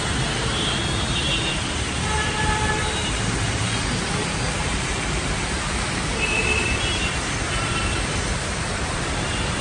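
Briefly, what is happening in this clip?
Heavy rain falling over city road traffic: a steady hiss of rain and wet road noise, dotted with short car horn toots.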